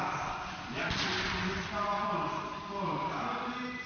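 A voice speaking, with one sudden loud bang about a second in.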